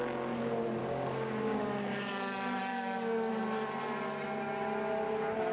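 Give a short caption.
Endurance race cars, Le Mans prototypes and GT cars, driving past one after another at racing speed. Their engine notes overlap continuously and rise and fall in pitch as each car approaches and goes by.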